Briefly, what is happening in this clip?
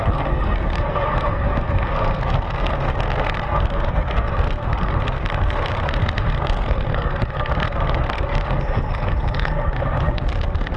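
Steady rush of wind and road noise on a road bike's mounted camera while riding at speed, with a constant fine rattling from the bike and camera mount.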